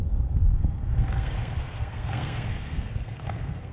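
Motorcycle trike towing a small camping trailer driving past, its engine and tyres swelling about a second in and then fading as it pulls away, with wind rumbling on the microphone.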